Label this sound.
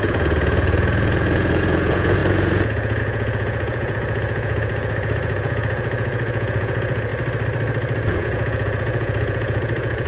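motorcycle engine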